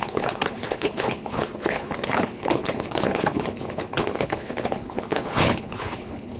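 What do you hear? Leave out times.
Brown kraft-paper wrapping crinkling and rustling as it is unwrapped by hand.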